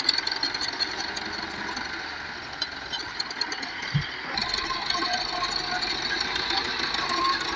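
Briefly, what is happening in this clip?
Belarus MTZ-50 tractor's four-cylinder diesel engine running with a fast, even clatter while the tractor pushes dirt with its front blade.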